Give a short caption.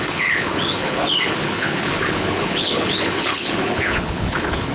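Small birds chirping outdoors, many short high calls scattered throughout.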